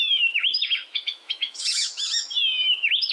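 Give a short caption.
Icterine warbler singing.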